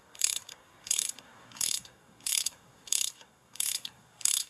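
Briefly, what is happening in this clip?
Socket wrench with a 22 mm deep-well socket ratcheting as it runs the new oil pressure check valve adapter into a Harley-Davidson Sportster 1200 engine before torquing.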